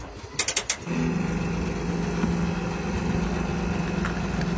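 Fuel-delivery van's hose reel clicking as the hose is pulled out, then about a second in the van's fuel pump unit starts up and runs with a steady hum, ready to dispense petrol.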